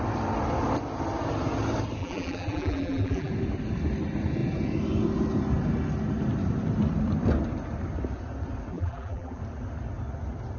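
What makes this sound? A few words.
tractor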